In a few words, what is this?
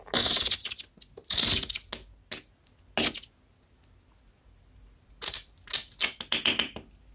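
slime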